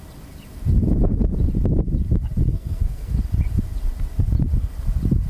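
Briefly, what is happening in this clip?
Wind buffeting the microphone in gusts.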